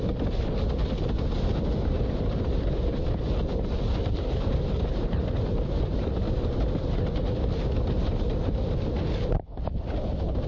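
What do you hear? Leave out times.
Strong wind buffeting the microphone, mixed with rushing water, while windsurfing in high wind. The noise is loud and steady.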